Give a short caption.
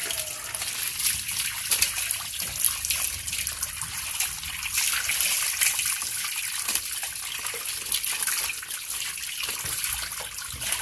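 Water poured from a plastic scoop over a monkey's fur, splashing and trickling down into a plastic tub and onto the ground, scoopful after scoopful.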